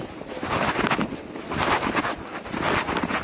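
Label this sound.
wind noise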